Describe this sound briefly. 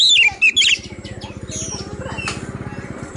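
Oriental magpie-robin (kacer) singing fast, loud phrases of varied whistles and sharp chirps, in two busy stretches with a quieter spell between them.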